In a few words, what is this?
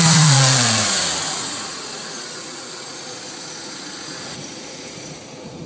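car engine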